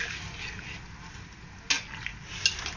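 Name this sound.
wok stirring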